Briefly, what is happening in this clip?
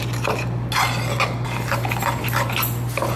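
A metal spoon stirring powdered peanut butter and water into a wet paste in a ceramic bowl, with irregular scrapes and clinks of the spoon against the bowl. A low steady hum runs underneath.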